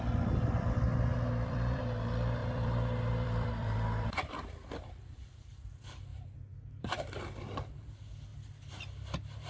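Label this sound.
engine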